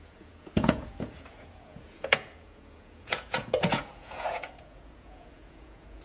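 Light knocks and clatter of plastic kitchenware handled at a stainless steel sink while a scoop digs sodium percarbonate powder out of a hinged plastic box. There is a knock about half a second in, another midway, and a quick cluster a little later.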